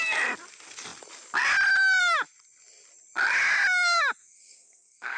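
Male red junglefowl calling while held in the hand: two loud squawking calls, each under a second and falling in pitch at the end, then a shorter, fainter one near the end.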